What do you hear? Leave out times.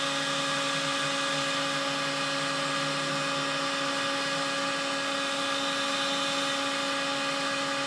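Electric heat gun running at a steady pitch, its fan motor giving a constant hum and whine over an airy hiss as it blows hot air onto a circuit board to soften the conformal coating.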